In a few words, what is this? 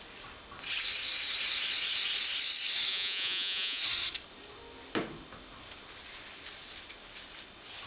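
spray can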